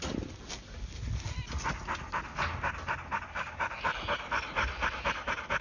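Working kelpie panting fast and rhythmically close by, about four to five breaths a second, starting about a second in.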